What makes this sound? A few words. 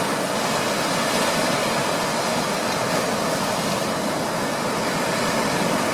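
ocean surf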